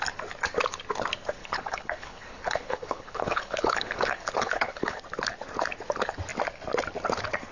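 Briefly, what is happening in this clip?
Doberman pinscher eating raw meat off a plate: irregular wet chewing, smacking and licking.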